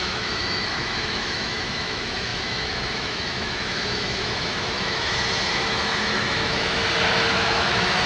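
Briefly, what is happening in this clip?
Airbus A321neo twin jet engines running, a steady rush with a high whine.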